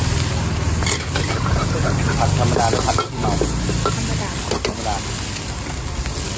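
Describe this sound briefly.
Minced pork, egg and noodles sizzling in a wok while a long metal spatula stirs and scrapes, clacking against the wok in quick runs of knocks.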